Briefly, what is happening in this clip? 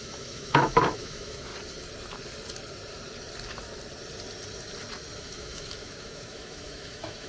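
Cooking sounds: a steady sizzling hiss with scattered sharp knocks of a utensil against a pot.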